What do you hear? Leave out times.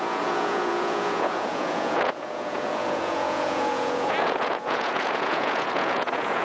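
Riverboat engine running under way, its pitch rising and falling again and again as the throttle is worked through the shallows, over the rush of water along the hull.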